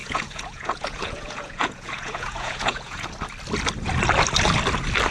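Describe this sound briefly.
Kayak being paddled across choppy water: irregular splashes of the paddle and water slapping against the hull.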